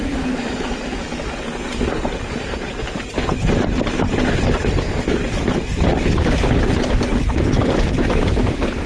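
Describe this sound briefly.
Mountain bike descending a rocky technical trail: a steady rush of tyre and riding noise, broken by many sharp knocks and clatters as the bike hits rock. It is louder in stretches.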